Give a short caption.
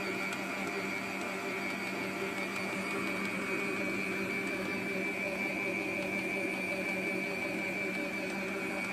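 Daewoo planetary stand mixer's motor running steadily at speed while kneading bread dough.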